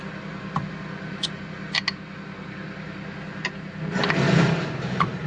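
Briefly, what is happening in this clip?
A lawn mower engine runs steadily in the background.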